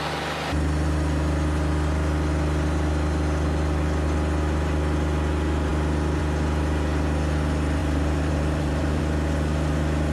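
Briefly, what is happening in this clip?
Wood-Mizer LT40 Wide portable band sawmill running steadily, its engine under load as the band blade saws through a log.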